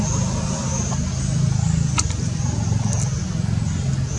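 Outdoor background noise: a steady low rumble, with a faint high-pitched buzz that fades in and out and a few faint ticks.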